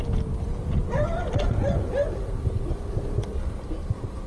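Hover1 Edge electric scooter's hub motor whining at a steady pitch while riding, over wind and tyre rumble. Brief bark-like calls come about one and a half seconds in.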